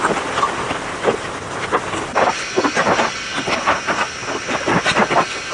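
Hands washing greasy generator parts in a plastic tub of soapy water: irregular splashing and sloshing with knocks of the parts, and water pouring off a metal part lifted out near the end. A steady high-pitched whine sits behind it, dropping out at the start and returning about two seconds in.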